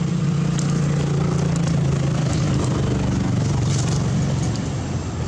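Steady low hum of an engine idling, with a few faint short clicks over it.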